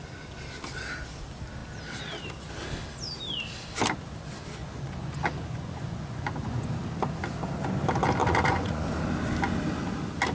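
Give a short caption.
Hands fitting a headlight bulb back into a plastic headlight housing: scattered clicks and knocks of plastic.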